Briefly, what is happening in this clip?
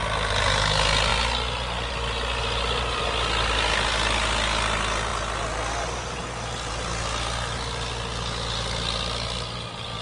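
Fiat 640 tractor's diesel engine running hard under load as it pulls a rotary tiller through wet paddy mud, a steady deep engine note with the churning noise of the tiller on top.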